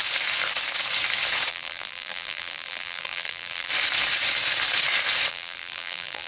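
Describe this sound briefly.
Abalone and whole garlic cloves frying in melted butter in a pan: a steady, even sizzle with faint fine crackles.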